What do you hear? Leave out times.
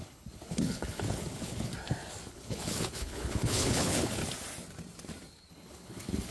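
A person crawling into a small tent: tent fabric rustling, with scattered knocks and bumps from knees and hands.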